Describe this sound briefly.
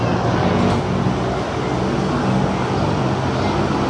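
Coin-operated kiddie train ride running around its oval track, a steady low hum.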